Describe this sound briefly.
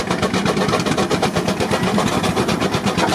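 Baker 23-90 Uniflow steam traction engine running belted to a Prony brake dynamometer, its exhaust a rapid, even beat that holds steady, the engine working under load in a horsepower test.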